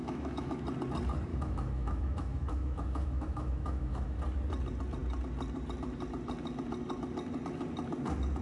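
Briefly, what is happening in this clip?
Large upright wooden drums beaten in a fast, steady, loud pattern, with a heavy deep rumble under the rapid strokes.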